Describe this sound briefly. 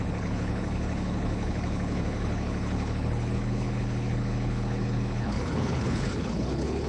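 Zero-turn mower with a grass-collection blower running.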